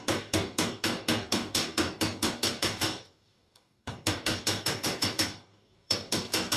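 Hammer tapping a thin steel strip flat against a steel bar to straighten a dented section: quick metallic clanks about five a second. They come in three runs, broken by short pauses about two and a half seconds in and again about five seconds in.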